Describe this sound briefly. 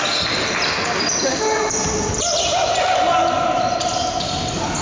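Basketball game in a large gym: a basketball bouncing on the court, short high sneaker squeaks, and players calling out, all echoing in the hall.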